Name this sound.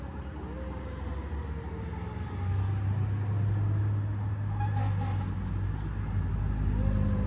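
fire engine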